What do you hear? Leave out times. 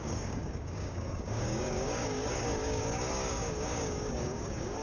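Super Late Model dirt race car's V8 engine at race pace, heard from inside the cockpit. Its pitch rises and falls in waves as it is worked through the laps.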